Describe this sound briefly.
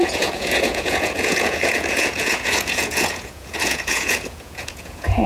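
Sheet of parchment paper crinkling and rustling in many small irregular crackles as it is pulled from the roll, cut with scissors and smoothed flat by hand over a plastic bin.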